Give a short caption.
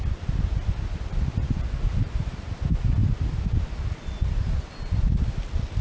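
Wind buffeting the microphone in gusts.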